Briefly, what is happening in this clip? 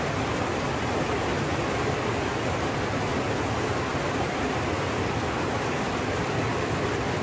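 Rain falling steadily on a tin roof, an even, unbroken hiss.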